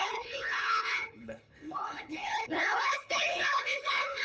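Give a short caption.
Young children singing loudly in three short phrases with brief pauses between them.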